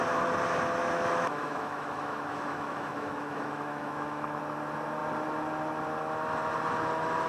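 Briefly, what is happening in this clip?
Motorcycle engine running under way with wind rushing over the microphone.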